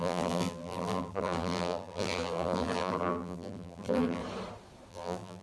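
A plastic toy being pushed and scraped across a wooden floor and under a low cabinet, in uneven scrapes and rubs, with one sharp knock about four seconds in.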